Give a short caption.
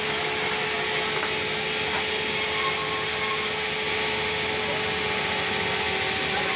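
Electric-motor-driven sawmill saw ripping a thick timber board lengthwise: a steady cutting noise over the machine's continuous running hum.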